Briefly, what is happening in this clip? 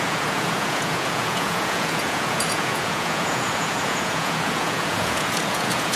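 Steady outdoor background hiss.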